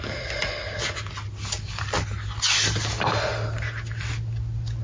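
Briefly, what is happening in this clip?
Pages of a sticker book being turned by hand: soft paper rustles and light taps.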